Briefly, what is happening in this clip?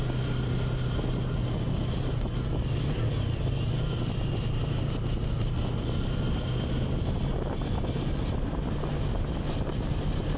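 Yamaha YZF-R25's parallel-twin engine running at a steady, moderate speed while riding.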